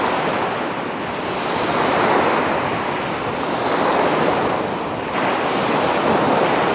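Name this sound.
ocean waves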